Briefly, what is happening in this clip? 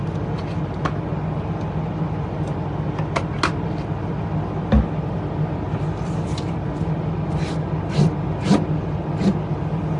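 Sealed trading-card hobby boxes handled and shifted on a desk mat, giving scattered light taps and knocks over a steady low hum.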